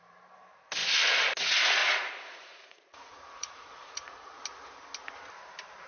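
A shot from a suppressed hunting rifle about a second in, dying away over the next two seconds, fired while zeroing the newly threaded rifle. It is followed by faint, evenly spaced ticks about twice a second.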